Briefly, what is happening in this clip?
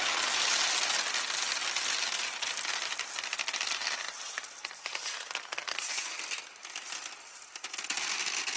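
Many glass marbles rolling down a perforated board track and clacking into one another as they pile up: a dense, continuous clatter of glass clicks.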